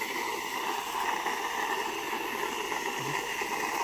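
Whipped cream spraying from an aerosol can into a bowl: a steady hiss of gas and cream from the nozzle.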